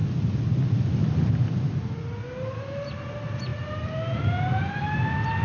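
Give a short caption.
Airbus A320neo's CFM LEAP-1A turbofan engines spooling up for takeoff over a steady low rumble.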